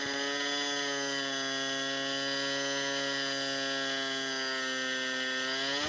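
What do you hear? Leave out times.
OS .61 FSR two-stroke glow engine running steadily at high speed.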